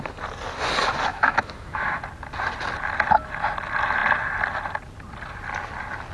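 Dry leaves and pine needles crunching and rustling in short spells as someone steps and reaches through the leaf litter. A single sharp click about three and a half seconds in is the loudest sound.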